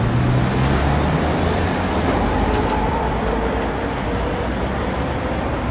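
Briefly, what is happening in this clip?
Road traffic at a city street junction.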